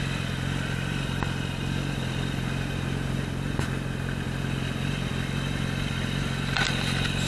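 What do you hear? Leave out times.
Yamaha FZS1000 Fazer's inline-four engine idling steadily.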